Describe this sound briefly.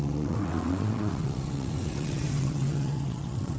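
Dirt bike engines running and revving as bikes ride past.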